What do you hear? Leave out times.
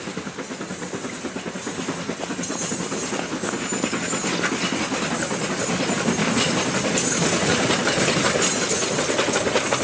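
C2-class narrow-gauge steam locomotive pulling away.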